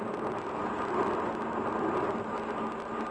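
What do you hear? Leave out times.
Steady road noise of a car driving at highway speed, heard from inside the cabin: an even rush with a faint constant hum under it.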